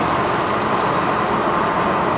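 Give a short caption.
Ford F100 pickup driving at a steady speed, its engine and road noise heard steadily from inside the cab.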